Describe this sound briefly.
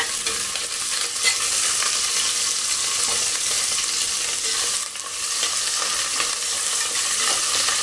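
Sliced onions sizzling as they fry in hot oil and ghee in a stainless steel pressure cooker, stirred with a spatula.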